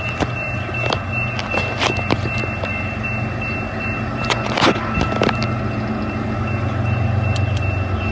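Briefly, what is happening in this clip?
Approaching diesel locomotive sounding its multi-chime air horn in two long blasts.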